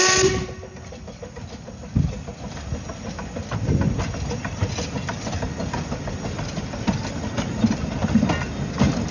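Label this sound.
steam train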